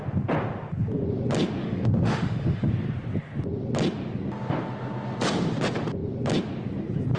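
Tank main guns firing and shells exploding: a rapid, uneven series of about ten heavy blasts, each dying away quickly.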